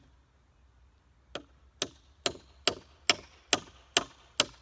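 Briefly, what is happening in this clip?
Hammer driving a nail into wood framing. Two light taps come first.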